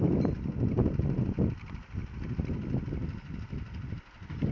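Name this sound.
wind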